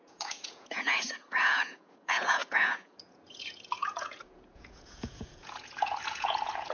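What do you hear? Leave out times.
A woman talking, with short clicks and scrapes from a spatula stirring flour and liquid into a batter in a glass bowl early on.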